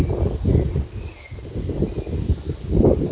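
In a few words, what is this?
wind noise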